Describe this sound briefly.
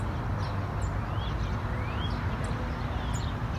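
A pony cantering on soft arena footing, its hoofbeats faint under a steady low rumble. Many short bird chirps are scattered throughout.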